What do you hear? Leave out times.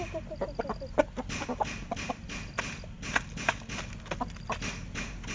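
Chickens pecking grain from a plastic feeder tray.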